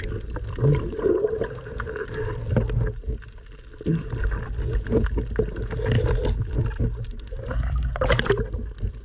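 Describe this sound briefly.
Seawater sloshing and gurgling, heard muffled from under the surface as a swimmer moves through it, with scattered knocks and clicks.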